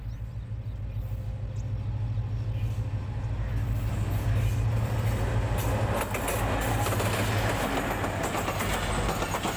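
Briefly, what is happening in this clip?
Freight train's diesel locomotive approaching and running past.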